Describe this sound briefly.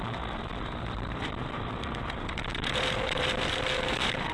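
Engine and road noise inside a moving car, picked up by a dashcam microphone.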